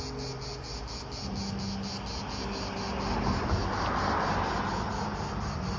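Cicadas singing: a steady high buzz pulsing evenly at about four beats a second. A broad rush of noise swells and fades around the middle.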